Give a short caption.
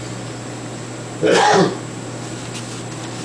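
Four-week-old Irish Terrier puppies scuffling about on paper bedding: faint scattered ticks and rustles.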